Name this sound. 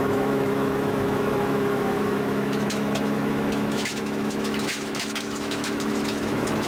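car engine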